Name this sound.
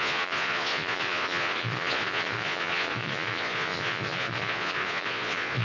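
applause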